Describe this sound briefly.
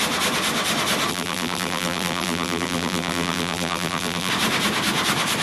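Frame sawmill (gang saw) cutting a log: the blade frame moves up and down at 285 double strokes a minute while the corrugated feed rollers draw the log through. It makes a steady, unbroken sawing and clattering noise.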